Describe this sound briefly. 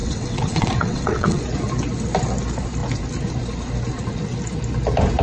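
Black slotted spoon stirring a pan of thin chile sauce with steak and potatoes: liquid sloshing and swishing.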